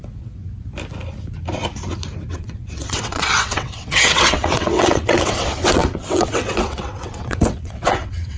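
Pages of a picture book being turned and smoothed by hand: paper rustling and scraping, starting after a second or so of quiet, with a couple of sharp taps in the second half.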